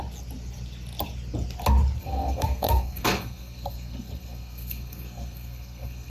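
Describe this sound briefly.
Light, scattered clicks and ticks of a metal whip-finish tool and tying thread working at the head of a fly held in a vise.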